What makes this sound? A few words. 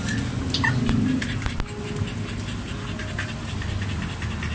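puppy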